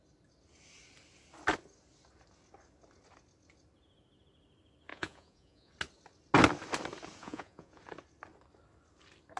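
Scattered knocks and rustles close to the microphone, the loudest a little past the middle, with a brief high bird trill about four seconds in.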